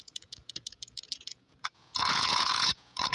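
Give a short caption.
Long painted fingernails tapping and scratching on a microphone's metal mesh grille. It opens with quick clicking taps.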